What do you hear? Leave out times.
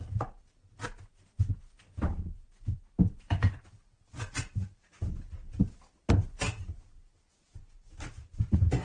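Irregular knocks, thuds and scrapes of a wooden board and hand measuring tools (tape measure, steel square, pencil) being handled and set down on a worktable.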